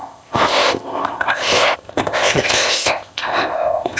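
Close-miked eating of spicy bullfrog from a bowl: wet slurping and sucking in three breathy stretches, with chopsticks clicking against the bowl.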